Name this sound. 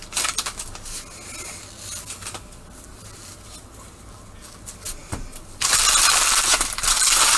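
card pack wrapper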